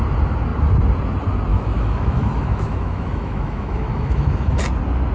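Low, uneven outdoor rumble, with a single sharp click about four and a half seconds in.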